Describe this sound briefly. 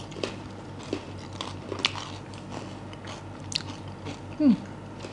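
Crisp crunching as a homemade cracker topped with bean dip is bitten and chewed.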